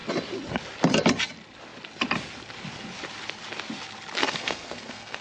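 Handling noise in a kayak: irregular sharp knocks and rustles as a caught tautog is moved onto a measuring ruler, with the loudest cluster of knocks about a second in.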